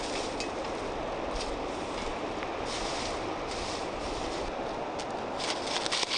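A steady rushing noise with scattered rustles of dry straw being tossed over upturned metal buckets. Near the end comes a louder crackling as a knife slits a plastic bag.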